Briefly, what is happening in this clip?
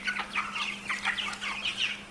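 A brooder full of young meat chickens and turkey poults chirping and peeping in a dense, overlapping chatter.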